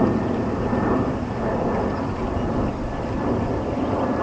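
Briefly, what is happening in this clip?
Steady distant engine rumble that swells and eases slowly, with a faint thin hum above it.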